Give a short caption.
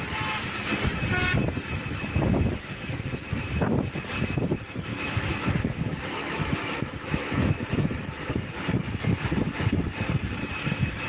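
Wind buffeting and rushing over the microphone of a moving bike, with cars and trucks passing on the road.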